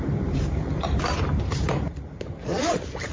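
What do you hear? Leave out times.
Hands packing toiletries and small items into fabric and clear-vinyl zippered cosmetic pouches: irregular rustling, light clicks and taps of items being set down, and zips being run.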